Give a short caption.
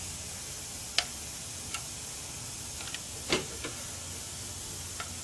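Scattered light metallic clicks and taps, about seven in all, of a box-end wrench, screwdriver and feeler gauge on the valve rocker-arm adjusters of a Honda Civic engine while the valve lash is being set, over a steady hiss.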